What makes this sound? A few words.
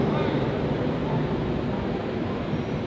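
traffic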